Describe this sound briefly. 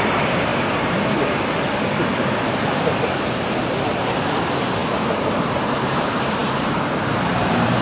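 Airbus A380-861's four Engine Alliance GP7200 turbofans running at low thrust as the airliner rolls slowly on the ground, a steady even jet rumble and hiss.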